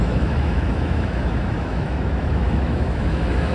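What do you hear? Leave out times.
Road traffic: cars, taxis and trucks driving past one after another, the engine and tyre noise swelling each time a vehicle passes close.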